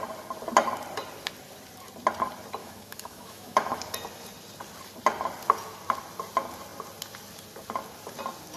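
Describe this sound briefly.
Wooden spatula stirring chopped onion and garlic in a small pan, with repeated irregular scrapes and taps against the pan over a low sizzle as they sauté.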